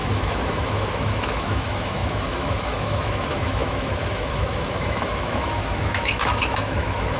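Spiced masala sizzling as it fries in oil in a pan, a steady hiss over a low rumble, with a short run of sharp clicks about six seconds in.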